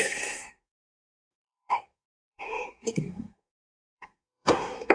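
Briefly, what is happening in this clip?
Utility knife cutting the packing tape on a cardboard parcel.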